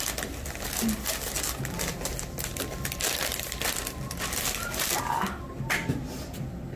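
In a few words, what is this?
plastic bag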